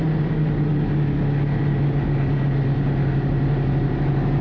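Snowmobile engine running steadily at cruising speed under a steady rushing hiss; the engine note drops slightly a couple of times.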